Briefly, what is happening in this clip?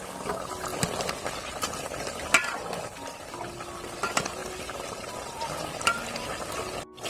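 Food sizzling in a hot pan while it is stirred, with the spoon knocking and scraping against the pan several times.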